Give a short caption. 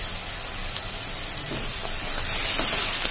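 Chopped onions sizzling in hot oil while a wooden spatula stirs them around the pan. The onions are still pale, early in frying them until brown.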